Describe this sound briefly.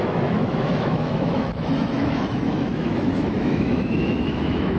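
Jet engines of an Air France Airbus A320 airliner making a low pass.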